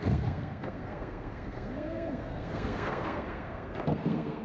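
Ice skates gliding and scraping over the rink, heard as a steady rush of noise on a skater-worn action camera. There is a low thump just after the start and a sharper knock about four seconds in.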